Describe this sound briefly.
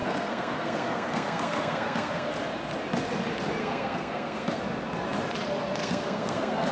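Echoing gymnastics-arena ambience: indistinct chatter and voices in a large hall, broken by repeated thuds and knocks from gymnasts on the apparatus and landing on the mats and sprung floor.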